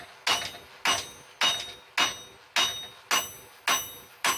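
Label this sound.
hammer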